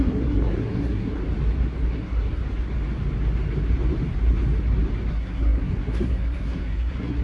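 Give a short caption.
ÖBB class 4020 electric multiple unit running along the line, heard from inside the passenger compartment: a steady rumble of wheels on rail.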